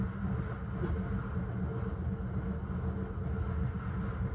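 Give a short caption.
A San Joaquin passenger train heard from on board.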